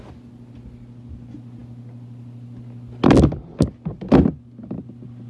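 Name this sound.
knocks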